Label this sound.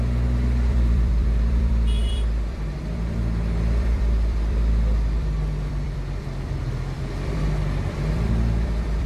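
vehicle engine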